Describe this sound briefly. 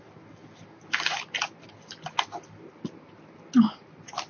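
Close-up eating sounds from someone eating a hoagie: scattered wet mouth clicks and chewing, with a few short rustles of the sandwich's paper wrapping and napkin.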